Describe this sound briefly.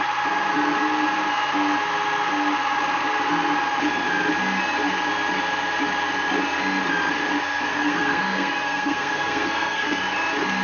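FFF 3D printer printing: its stepper motors hum in short tones that keep shifting in pitch as the print head moves, over a steady high whine and mechanical noise.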